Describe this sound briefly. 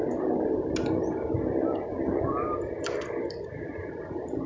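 Sea water lapping and sloshing against the hull of a small outrigger canoe, with a few sharp clicks.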